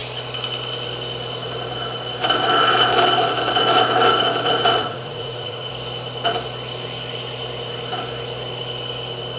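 Electric disc sander running with a steady whine while a knife blade is pressed against its freshly changed sandpaper disc. The sanding gets loudest from about two and a half seconds in to past the middle, then eases back to the running whine, with a couple of light clicks.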